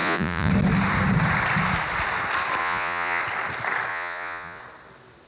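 Audience applauding, with low thuds in the first two seconds; the clapping thins and dies away about five seconds in.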